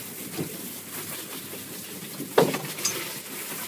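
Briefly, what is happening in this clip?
Choppy water knocking and slapping against a small boat's hull, irregular thumps of varying strength.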